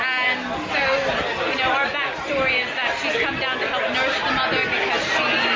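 Speech only: a woman talking close to the microphone, with the chatter of a crowd behind her.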